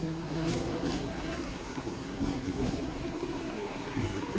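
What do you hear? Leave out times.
Hong Kong double-decker tram running along its street rails, heard from on board: a steady rumble of wheels and motor with a short hum now and then. Irregular knocks come from the running gear on the track.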